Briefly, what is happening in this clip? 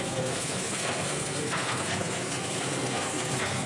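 Wróblewski WK-4 chain manure scraper running: its heavy link chain and flights rattle and clank steadily up the inclined steel trough and over the head sprocket.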